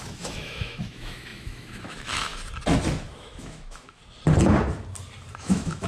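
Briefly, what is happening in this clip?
Cardboard shipping box and plastic-wrapped treadmill parts being handled: irregular knocks, scrapes and rustles.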